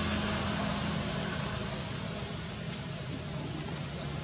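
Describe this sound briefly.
A motor engine running steadily with a low hum, like an idling vehicle.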